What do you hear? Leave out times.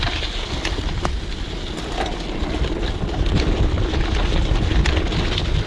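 Wind noise on the on-board camera's microphone as a gravel bike rolls over stone paving, with a constant clatter of small knocks and rattles from the tyres and bike on the stones.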